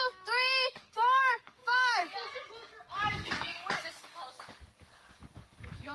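A child's high voice calling out a slow count, four evenly spaced sung-out syllables about half a second apart, then fainter children's voices and the rustle of a handheld phone.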